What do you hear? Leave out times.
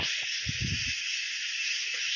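Evening insect chorus: a loud, steady, high-pitched shrill hiss with no pause, and a few low muffled thumps underneath.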